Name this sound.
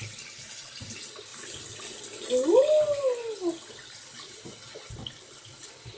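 water tap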